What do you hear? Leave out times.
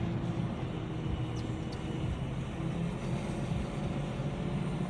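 Truck-mounted crane's engine running steadily as it hoists a sailboat in lifting slings.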